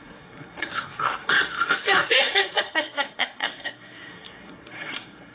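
A few sharp breathy bursts, then a run of laughter: quick pitched pulses, about four a second, that fade out.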